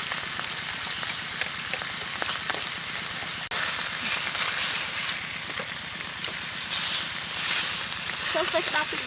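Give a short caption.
Sliced beef frying in a large wok, a steady sizzling hiss.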